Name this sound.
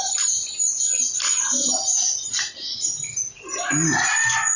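rooster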